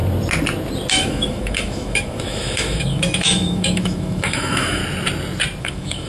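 Drum brake shoes and their steel return springs being handled and fitted together: scattered light metallic clicks and clinks, a few sharper ones with a short ring.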